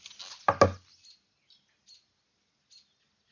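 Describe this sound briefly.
Small metal pieces knocked and set down on a hard work surface.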